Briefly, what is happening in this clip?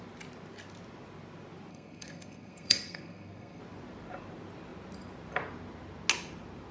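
Eggs being tapped on a hard edge and cracked open.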